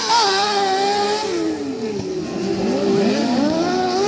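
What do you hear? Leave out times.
Several kartcross cars' high-revving engines racing on a dirt track, their pitches rising and falling as they accelerate and shift, with several engines heard at once.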